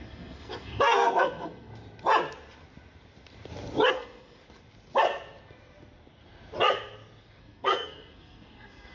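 A dog barking: seven short, sharp barks, the first two in quick succession about a second in, then single barks spaced a second or so apart.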